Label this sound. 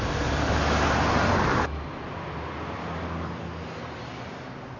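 car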